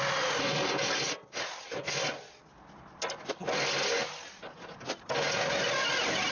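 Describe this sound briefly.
Electric drill with a step drill bit cutting into a stainless steel tank, running in short bursts with brief stops between them.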